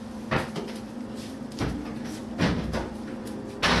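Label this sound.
cupboard door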